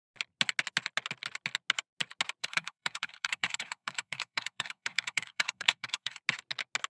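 Typing on a computer keyboard: a fast, uneven run of keystroke clicks, several a second, starting just under half a second in.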